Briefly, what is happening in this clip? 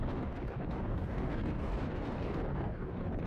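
Steady wind buffeting the phone's microphone inside a car moving at highway speed, over a continuous rush of road and tyre noise.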